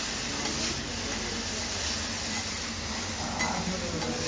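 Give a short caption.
Bean sprouts sizzling on a hot steel teppanyaki griddle.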